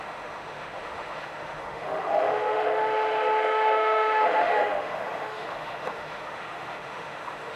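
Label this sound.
steam whistle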